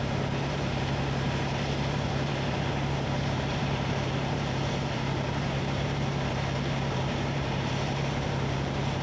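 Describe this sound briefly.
Steady drone of firefighting pump engines running at constant speed to feed the hoses, with the hiss of water streams spraying.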